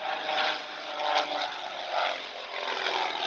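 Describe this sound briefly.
Propeller aircraft engine running steadily, its pitch wavering up and down.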